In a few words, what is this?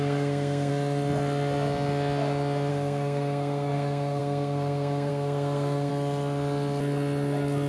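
hum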